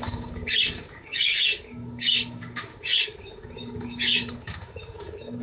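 A small pet parrot's wings flapping in about six short bursts as it flies about the room.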